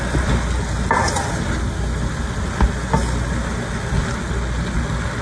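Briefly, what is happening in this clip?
Wooden spoon stirring shredded cabbage and tomatoes in a metal pot over a steady soft sizzle of frying, with a dozen or so sharp knocks of the spoon against the pot at irregular intervals.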